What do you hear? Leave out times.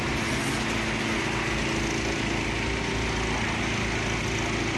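Street ambience.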